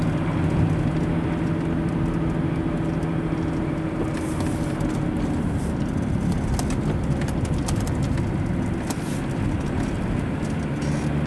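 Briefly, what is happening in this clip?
A car driving along a road: engine and tyre noise as a steady hum, with the engine's pitch shifting up and down a little now and then.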